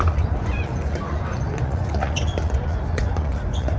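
Pickleball paddles striking a plastic ball: a series of sharp pops from this court and neighbouring ones, the loudest right at the start, over a steady low rumble.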